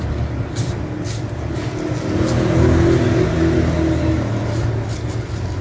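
Low rumble of a motor vehicle engine, swelling about two and a half seconds in and easing off again.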